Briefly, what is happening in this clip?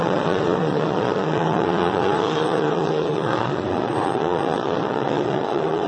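A pack of winged sprint cars racing on a dirt oval, their V8 engines running loud and continuous, several pitches rising and falling as the cars go through the turns and down the straights.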